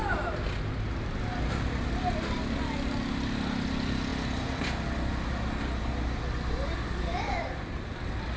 Sanchong, New Taipei city - Store
New Taipei City, Taiwan